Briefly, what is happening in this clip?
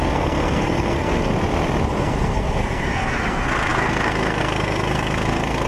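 Racing kart engine at race speed, heard from a camera mounted on the kart, its pitch rising and falling as the driver accelerates out of corners and lifts for the next.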